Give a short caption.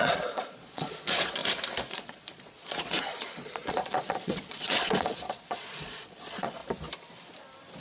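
Irregular clicks, knocks and rustling as hands handle the plastic washing-machine hoses and tap fittings.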